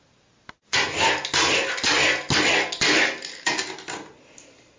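A single click, then a plastic toy car rubbed back and forth against a hard surface in a quick run of scraping, clattering strokes about twice a second: the Hydro Wheels car being pushed backwards to wind it up for the next run.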